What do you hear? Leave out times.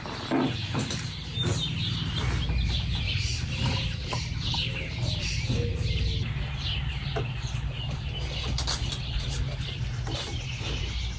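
Outdoor backyard ambience of many small birds chirping and twittering.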